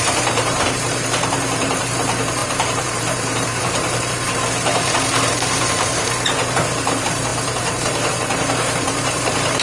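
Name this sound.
drill press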